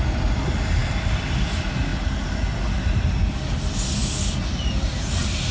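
Narrow-gauge steam locomotive running slowly over a low rumble, letting off two hisses of steam, one about three and a half seconds in and a longer one about a second and a half later.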